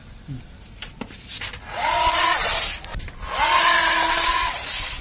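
Small DC motor spinning an air propeller in two short runs, a whirring hiss with a whine that rises as it spins up, holds, then falls as it slows.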